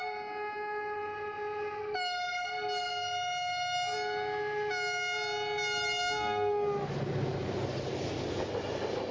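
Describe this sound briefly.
CFR Class 64 (GM) diesel locomotive 64-1125-5 sounding its multi-tone horn.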